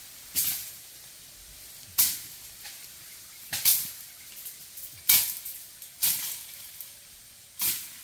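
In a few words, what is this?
rustling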